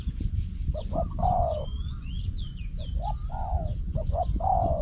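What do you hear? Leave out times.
Spotted doves cooing.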